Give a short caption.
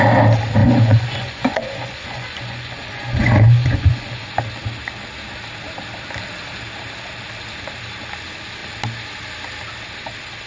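Bicycle ride on wet city streets picked up by a handlebar-mounted camera: a loud, steady low rumble of road vibration and wind.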